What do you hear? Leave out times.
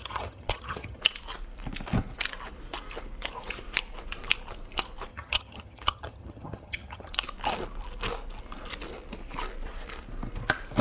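Close-miked eating: biting into and chewing food, with many small irregular crunches and mouth clicks.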